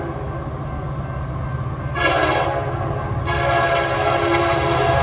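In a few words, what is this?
train horn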